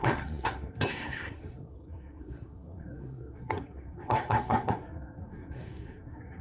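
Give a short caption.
A spoon knocked against a dish while serving macaroni.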